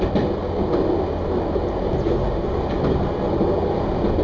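Train running along the track: a steady rumble with a few faint clicks of the wheels on the rails.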